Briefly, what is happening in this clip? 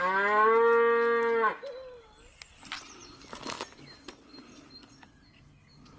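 Calves mooing.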